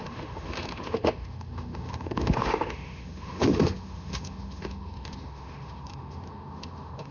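Knocks and clatters against a plastic kayak as a small fish is landed and handled, the loudest about three and a half seconds in, followed by faint small clicks.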